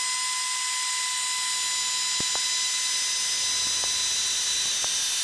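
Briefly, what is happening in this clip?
A 2 HP router mounted as the spindle of a CNC machine, running with a steady high whine while its cutter surfaces the wooden spoilboard table.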